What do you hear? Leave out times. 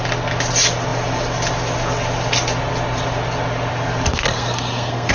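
Canned beans with their liquid tipped into a rice cooker's inner pot: wet squelching and plopping with sharp clicks of the can against the pot, over a steady low hum.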